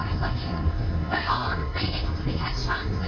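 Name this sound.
voice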